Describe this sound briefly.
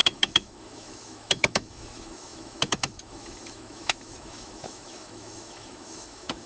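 Hand tools clicking and tapping on the front wheel hub of a 1992 Chevy Silverado as the hub is taken apart for a wheel bearing change.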